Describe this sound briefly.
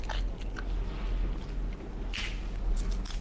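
Close-miked wet chewing and biting of soy-sauce-marinated shrimp, with short clicks and crackles as the shells are peeled by hand.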